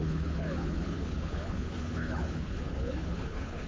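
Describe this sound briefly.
Busy city street traffic: a steady low rumble of passing vehicles.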